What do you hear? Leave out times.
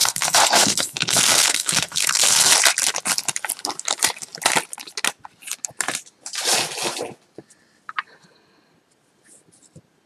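Plastic wrap on a sealed box of trading cards crinkling and being torn off by hand, with many sharp clicks and rustles of handling.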